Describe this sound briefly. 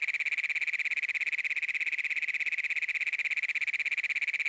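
Great Plains toads calling.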